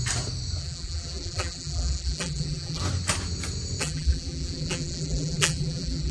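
Crickets chirring steadily over a low hum, with light clicks or taps about once a second.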